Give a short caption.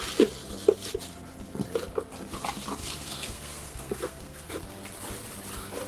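Plastic bag wrapping crinkling and rustling as steamer parts are handled, in many short, irregular crackles.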